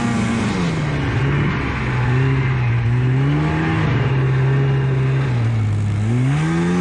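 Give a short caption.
1983 Yamaha SS 440 snowmobile's two-stroke engine under race throttle, heard from on the sled, revving up and easing off again and again.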